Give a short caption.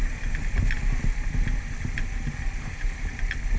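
Motorcycle engine running as the bike jolts over a loose, rocky track, with repeated knocks and rattles from the stones and the bike.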